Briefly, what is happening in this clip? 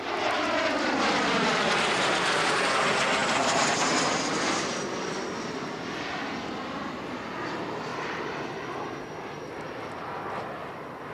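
Kawasaki T-4 jet trainers flying a low pass.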